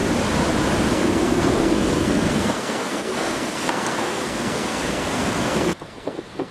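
Typhoon winds and driving rain making a loud, steady rush of noise, with heavy wind buffeting on the microphone. The low buffeting eases about two and a half seconds in, and the whole sound drops sharply about five and a half seconds in.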